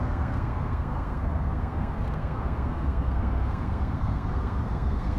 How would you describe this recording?
Walking by Parque de la Mona. I made this recording on december 13th, 2021, at 6:44 p.m. I used a Tascam DR-05X with its built-in microphones and a Tascam WS-11 windshield. Original Recording: Type: Stereo, Esta grabación la hice el 13 de diciembre de 2021 a las 18:44 horas.